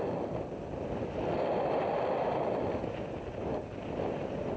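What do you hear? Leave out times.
Wind rushing over the microphone of a bike-mounted camera on a fast downhill road descent. It swells in repeated gusts and grows steadily louder as the bicycle picks up speed.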